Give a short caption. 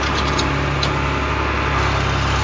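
Tractor engine running steadily under way.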